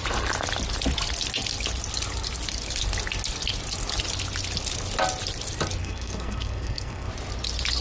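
Water dripping and trickling out of an RV water heater tank's drain/anode port as the tank drains after flushing, in scattered, irregular drips and splashes.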